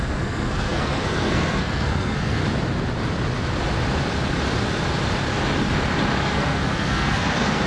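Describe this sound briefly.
Motorcycle riding in road traffic: a steady engine hum and road noise.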